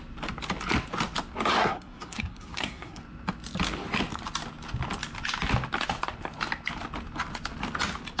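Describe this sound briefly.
Plastic trim and molding tools from a pry-tool set clicking and clattering as they are handled and sorted, in an irregular run of small knocks and clicks.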